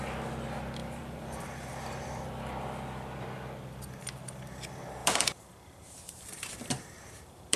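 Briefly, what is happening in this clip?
Cordless drill boring a pin hole through a Delrin screwdriver-handle scale.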